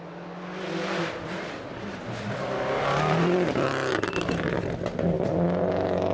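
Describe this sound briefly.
Subaru WRX STI rally car's turbocharged flat-four engine at full throttle on a gravel stage, getting louder as it approaches, its revs rising and falling.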